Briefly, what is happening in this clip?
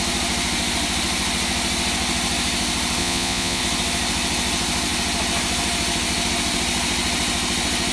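Large sawmill band saw running steadily while wangkal hardwood boards are fed through it and resawn into strips.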